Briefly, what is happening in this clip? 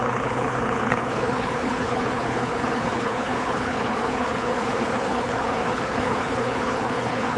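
Steady buzzing of a large mass of honey bees in flight around a hive being robbed, robber bees fighting the colony's own bees.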